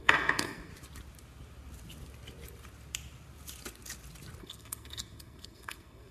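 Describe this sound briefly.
Hands squishing and pressing slime, giving scattered sticky clicks and crackles.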